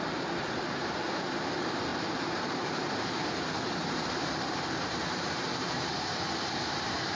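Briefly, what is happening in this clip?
ČD class 842 diesel railcar pulling into a station, its running rumble growing louder as it nears.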